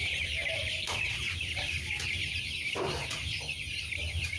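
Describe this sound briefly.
Young chickens clucking and calling as they feed.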